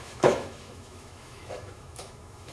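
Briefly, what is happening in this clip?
Metal parts being handled on a workbench.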